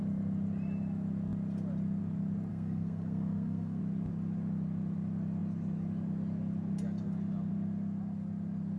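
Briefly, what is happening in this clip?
A vehicle engine droning steadily at an even pitch, with voices over it.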